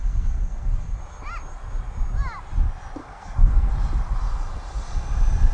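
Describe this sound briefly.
Thin, steady high whine of a 50 mm electric ducted fan jet flying overhead, under loud gusts of wind on the microphone.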